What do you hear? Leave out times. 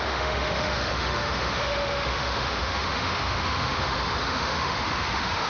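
Steady roar of motorway traffic.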